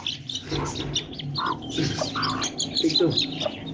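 A hen clucking and her young chicks cheeping in short, scattered calls.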